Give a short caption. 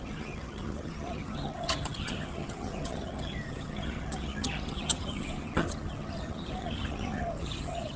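Birds calling: runs of short arching low notes repeated over and over, with higher chirps and scattered sharp ticks, busiest in a cluster of clicks late on.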